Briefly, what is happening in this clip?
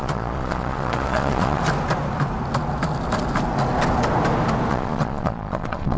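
Longboard wheels rolling on a concrete sidewalk: a steady rumble.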